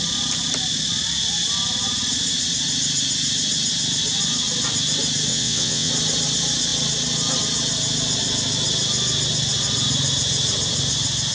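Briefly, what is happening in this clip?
A steady, high chirring of insects.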